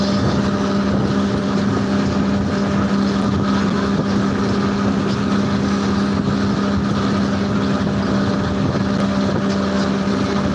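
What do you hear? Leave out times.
A vehicle's engine running at a steady, unchanging hum, mixed with rushing road and wind noise, heard from on board while moving.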